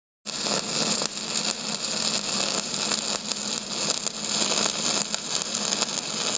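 A steady crackling hiss over a faint low hum, starting abruptly under half a second in and fading out at the very end.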